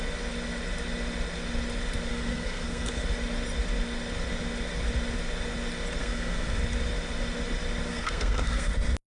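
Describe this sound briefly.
Soft brushing and light taps of a paintbrush on a stretched canvas, over a steady low rumble and hum in the room.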